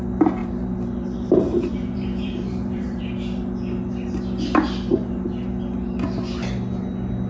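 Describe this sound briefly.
Kitchenware being handled: about a dozen sharp clinks and knocks of dishes and utensils at irregular intervals, over a steady low hum.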